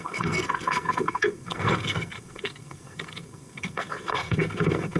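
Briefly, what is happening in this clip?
Handling noise from a Honda fuel pump module being fitted into the fuel tank opening: irregular plastic clicks, knocks and rustling as it is pushed and worked into place. It will not seat in the opening.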